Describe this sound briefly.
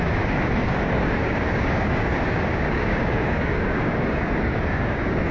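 Wind rushing over the microphone of a small keychain camera mounted on a ParkZone Radian Pro RC glider in flight.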